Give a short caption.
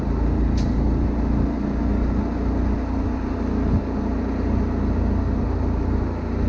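Honda Monkey 125 motorcycle under way at about 40 to 55 km/h, its single-cylinder engine running steadily under a continuous low rumble.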